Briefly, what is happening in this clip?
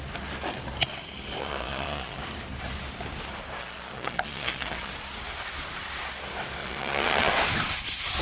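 Wind buffeting a pole-mounted camera's microphone while skiboards hiss and scrape over groomed snow.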